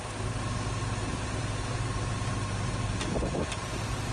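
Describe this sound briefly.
Pickup truck engine idling steadily, with a faint steady whine above it. A few clicks and knocks from handling the plow hookup.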